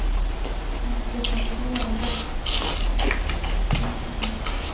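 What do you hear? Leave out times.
Close-miked chewing and biting: wet mouth smacks and sharp clicks at an irregular pace over a low steady hum.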